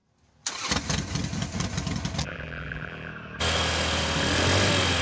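Motorcycle engine sounds in quick cuts: a rapid, rough pulsing from about half a second in, a quieter idle from about two and a half seconds, then a louder steady engine note from about three and a half seconds.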